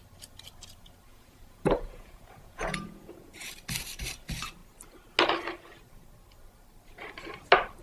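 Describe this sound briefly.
Paper rustling with scattered small clicks and taps as a scrap of paper is worked in behind a stained-glass box's hinge.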